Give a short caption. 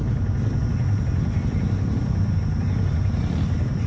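ATV engine running steadily under load as the machine churns through a deep mud hole.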